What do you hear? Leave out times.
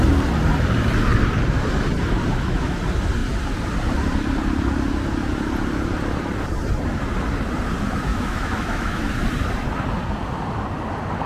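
Road traffic on the adjacent coastal road: cars passing one after another.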